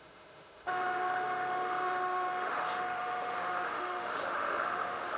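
An F-22 Raptor's twin Pratt & Whitney F119 turbofans whining steadily at low power on the ground, with several steady tones in the whine. The sound comes in abruptly about a second in.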